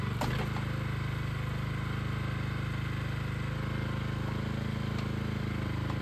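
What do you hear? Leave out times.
Small gasoline engine of a Central Machinery towable backhoe running steadily while its hydraulics work the digging arm.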